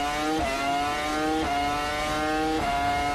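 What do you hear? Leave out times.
Williams BMW Formula 1 car's V10 engine at full throttle.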